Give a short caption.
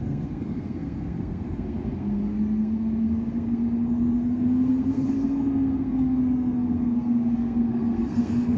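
EU07 electric locomotive pulling away with a passenger train.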